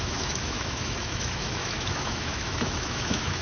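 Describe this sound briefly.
Pieces of fish deep-frying in a wide pan of hot oil: a steady crackling sizzle.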